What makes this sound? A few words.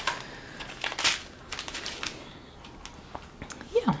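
plastic bag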